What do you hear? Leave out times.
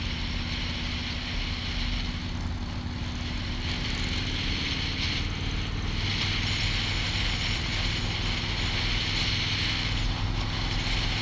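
Motorcycle engine running steadily at cruising speed, heard from the rider's seat, with wind and road noise rushing past. The hiss briefly dips a few times.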